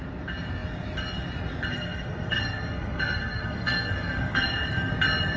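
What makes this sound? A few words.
locomotive bell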